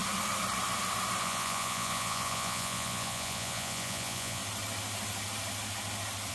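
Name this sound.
car engine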